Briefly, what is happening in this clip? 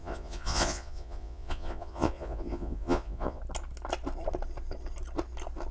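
Close-miked biting and chewing of a crispy fried chicken drumstick coated in butter chicken sauce.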